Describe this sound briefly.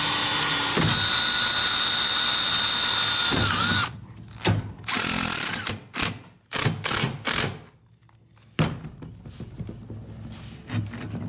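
DeWalt cordless drill drilling through a steel conduit clamp's mounting hole into an aluminium frame.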